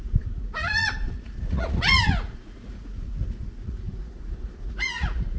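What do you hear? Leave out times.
Bird calls.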